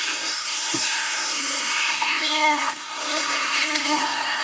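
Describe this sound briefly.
Chicago Electric oscillating multi-tool with a carbide-grit tile blade running continuously, grinding out grout and taking the edge off an old floor tile. Its steady whine dips in pitch and recovers several times.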